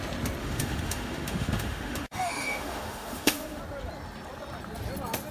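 Outdoor street ambience with wind rumbling on the microphone, distant voices and scattered clicks and knocks, including one sharp knock about halfway through.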